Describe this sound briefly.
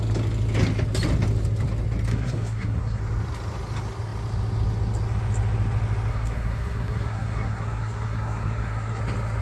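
Diesel engines of a Bull backhoe loader and farm tractors running steadily, with a strong low hum.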